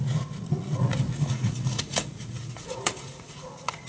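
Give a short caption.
Folded origami paper handled by fingers: irregular soft rustles and small crisp clicks as paper units are slotted together and pressed into place, over a low steady hum.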